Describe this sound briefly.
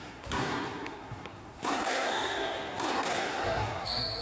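Squash rally.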